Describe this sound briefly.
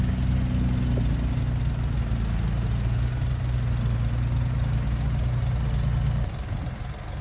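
Heavy diesel engine running steadily.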